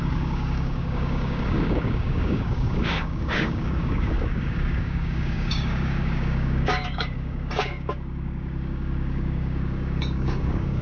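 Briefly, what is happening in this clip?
Steel mounting brackets, bolts and nuts clinking and knocking now and then as a solar-panel rack is assembled by hand, over a steady low rumble.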